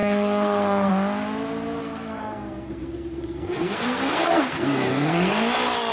Sound effects > Vehicles
Rally Car Takeoff
2026 Noosa HillClimb Race, Various engines, V8, Rotary, Boxers. DPA lav mic, h5 Zoom,
takeoff, field-recording